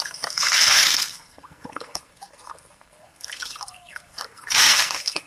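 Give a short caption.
Muddy water sloshing and splashing in a black pot as it is worked down into a water-filled mud hole.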